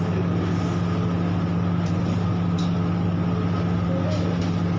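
Steady low hum with a faint, thin whine above it, unchanging throughout; a couple of faint ticks about two and three seconds in.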